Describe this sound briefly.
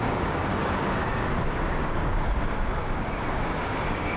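Twin-engine business jet on the runway, its turbofans heard as a faint whine that rises slowly in pitch over a steady rush of noise.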